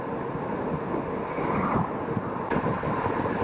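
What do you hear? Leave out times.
Wind rushing over the microphone and tyre noise from an e-bike riding along a paved road.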